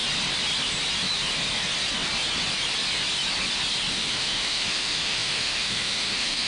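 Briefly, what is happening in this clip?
A dense, unbroken din of a large flock of Alexandrine parakeets calling together at a roost, so many overlapping calls that they merge into one steady high-pitched wall of sound.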